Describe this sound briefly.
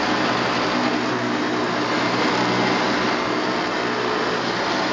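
Hoover Elite upright vacuum cleaner switched on and pushed back and forth over carpet: a loud, steady motor hum with the machine's vibration under the rush of air.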